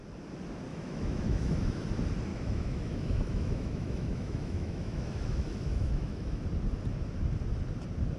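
Surf breaking and washing over rocks, with wind buffeting the microphone in a steady low rumble.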